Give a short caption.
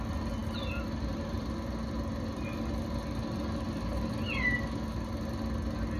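Cats meowing: a few short, high mews.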